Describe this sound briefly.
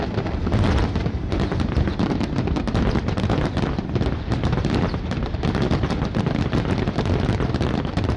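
Aerial firework shells bursting in a rapid, continuous barrage of bangs and crackles.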